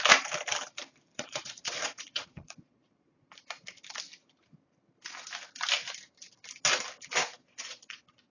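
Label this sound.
card pack wrapper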